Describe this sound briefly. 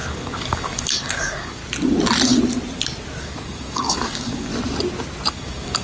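Close-miked eating of fried samosas: biting and chewing, with crisp pastry crunching and wet mouth clicks coming irregularly.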